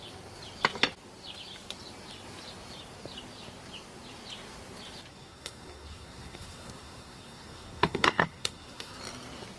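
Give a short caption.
Small birds chirping off and on, short high calls scattered throughout, over a faint steady background. A few light knocks stand out.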